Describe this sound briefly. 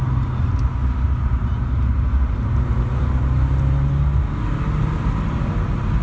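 Volkswagen Polo cruising on the open road, heard from inside the cabin: a steady, heavy low rumble of engine and tyre noise.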